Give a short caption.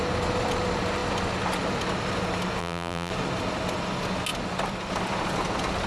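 Steady car engine and road noise heard from inside the cabin while driving.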